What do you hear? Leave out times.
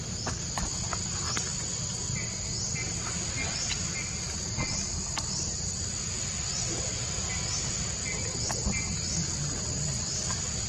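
Steady, high-pitched chorus of insects, pulsing regularly throughout.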